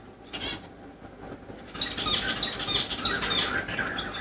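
Small caged pet-shop birds chirping, with quick runs of short high calls starting about two seconds in.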